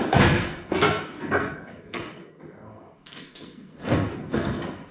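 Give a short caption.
A UTV windshield panel being handled and fitted against the Kawasaki Mule Pro-FXT's roll cage.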